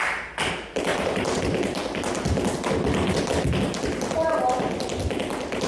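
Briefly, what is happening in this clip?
Tap shoes striking a hard studio floor in fast, dense runs of taps as a tricky rhythm step is practised at speed.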